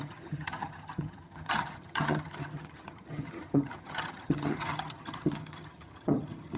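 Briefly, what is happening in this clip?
Green willow rods rustling, clicking and tapping against each other as they are woven by hand around willow uprights: a run of irregular light taps and scrapes.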